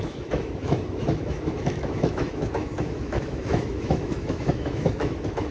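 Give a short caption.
Indian Railways passenger coaches passing close by at speed: a loud, steady rumble with the wheels clattering rapidly over rail joints throughout.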